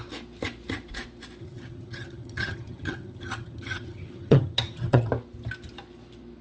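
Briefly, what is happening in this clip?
Knife scraping the roasted brown skin off chunks of goat meat in many short, quick strokes.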